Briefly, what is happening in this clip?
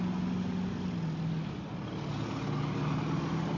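Column of heavy tracked military vehicles, among them an armoured carrier and a self-propelled howitzer, driving past one after another. Their diesel engines give a deep, steady drone whose pitch shifts and swells as each vehicle goes by.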